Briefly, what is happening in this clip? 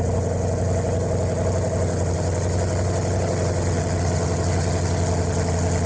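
2012 Mustang GT's 5.0 L Coyote V8 idling through a Pypes 3-inch off-road X-pipe and Magnaflow Competition cat-back exhaust, just after start-up, a deep steady burble.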